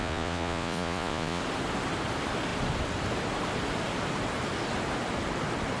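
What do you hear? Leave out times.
Steady rush of fast river rapids tumbling over rocks, with wind rumbling on the microphone.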